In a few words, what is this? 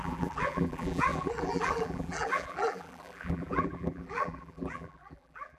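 dog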